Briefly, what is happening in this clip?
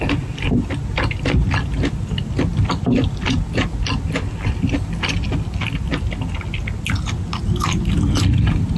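Close-miked chewing and wet mouth sounds of someone eating soft seafood boil, with scattered small clicks and smacks at an uneven pace.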